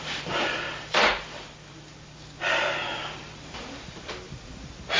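A single sharp knock about a second in, much the loudest sound, followed by two short breathy rushes of noise like heavy exhales, one about two and a half seconds in and one near the end.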